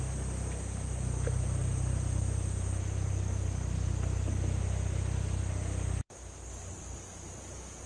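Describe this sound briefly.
Insects buzzing steadily at a high pitch, over a low steady hum.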